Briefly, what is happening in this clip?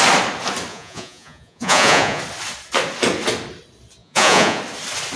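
A steel shovel scraping across a concrete floor as it turns a wet mix of sand, mortar cement and water.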